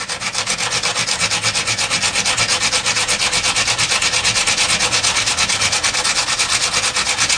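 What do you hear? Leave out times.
Carbon brush rubbed by hand back and forth on the abrasive face of a grinding disc, bevelling its corners to shape.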